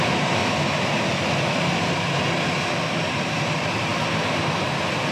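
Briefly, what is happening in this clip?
Airbus A320-214's CFM56-5B jet engines running at low taxi power as the airliner rolls past.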